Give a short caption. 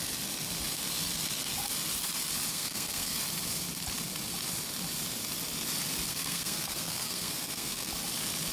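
Vegetables and pork sizzling steadily as they stir-fry in a frying pan over a portable gas stove, with chopsticks stirring and turning them.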